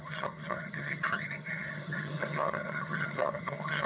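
Speech only: a man talking in a recorded telephone interview, his voice narrow and phone-like over a steady low hum.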